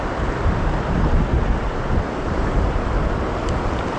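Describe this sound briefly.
Sea surf washing in over rocks.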